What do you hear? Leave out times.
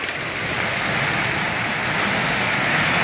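Heavy hailstorm.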